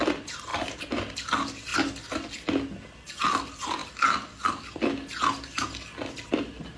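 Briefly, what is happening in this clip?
Hard, clear ice cubes being bitten and chewed close up.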